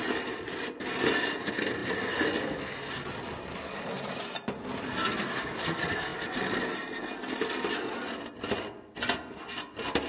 elevator moving scraping metal sliding
sounds recorded on zoom h2n, edited in audacity.
descending, friction, grinding, lift, metallic, scraping, scuff, slide